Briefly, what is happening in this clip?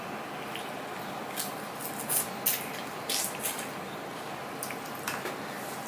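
Eating rice and curry by hand: wet squishing as fingers mix the food on a steel plate, and chewing mouth sounds. A few sharp clicks are scattered through it.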